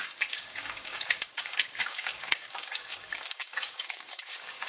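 Food sizzling as it fries: a dense, irregular crackle of pops over a hiss, starting abruptly.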